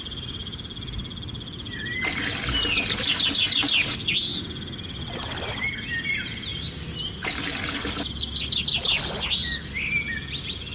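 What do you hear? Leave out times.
Outdoor ambience: birds chirping and trilling over and over above a steady, high insect drone, with a few light clicks.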